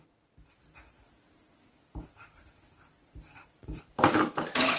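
Pencil scratching on drawing paper: a few faint taps, then from about four seconds in, a run of short scratchy strokes.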